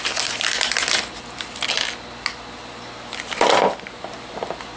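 A small plastic bag of lead-head tautog jigs being opened and handled: crinkling plastic and quick clicks of the jigs knocking together, with a louder rustle about three and a half seconds in.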